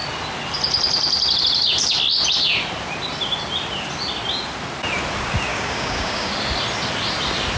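A songbird singing: a quick run of repeated high notes ending in a few falling notes, followed by a few scattered short chirps. Underneath is a faint, steady outdoor hiss.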